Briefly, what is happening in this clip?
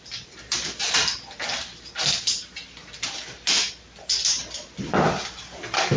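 A water monitor clambering along a pet playpen on a tile floor: irregular short clicks and scrapes of claws on tile and against the pen's panels, a dozen or so.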